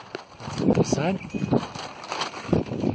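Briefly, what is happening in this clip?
Tyvek sail rustling and crackling as a homemade steel-tube land-yacht trike rolls slowly.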